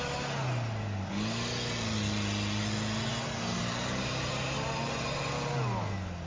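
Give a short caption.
Off-road 4x4 SUV engines, a Land Rover Discovery among them, revving as they climb a muddy track, their pitch rising and falling again and again.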